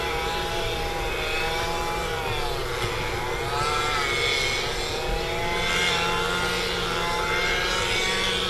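Steady engine drone, its pitch slowly sinking and rising.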